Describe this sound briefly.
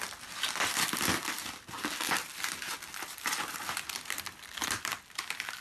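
Plastic wrapping and packing material crinkling and rustling in irregular bursts, with foam packing peanuts shifting and a few sharp crackles.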